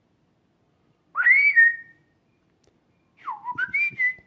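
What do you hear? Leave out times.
African grey parrot whistling five short phrases with pauses between them.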